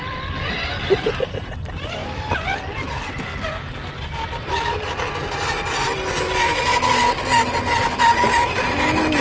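Traxxas TRX-4 scale RC crawler driving over rough ground: many small clicks and crunches from the tyres and drivetrain, with a steady electric-motor whine from about halfway through.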